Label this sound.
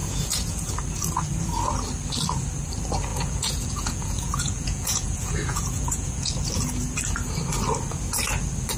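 cat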